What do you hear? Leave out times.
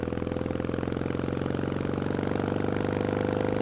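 Kawasaki W1 Special's vertical-twin engine pulling under throttle, its pitch climbing steadily.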